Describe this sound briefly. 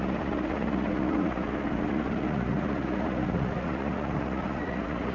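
Twin-turbine Westland Wessex helicopter flying with a heavy underslung load, its rotor and turbines running steadily, over a constant low hum.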